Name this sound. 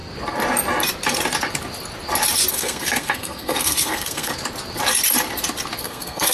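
steel pipe pieces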